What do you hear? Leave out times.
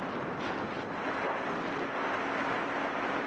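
Wind rushing over the microphone at riding speed on a Yamaha XTZ 750 Super Ténéré, with the motorcycle's parallel-twin engine running steadily underneath.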